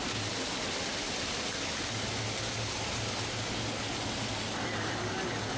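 Steady rush of a swollen rain-fed stream tumbling over rocks, with runoff spilling down stone steps.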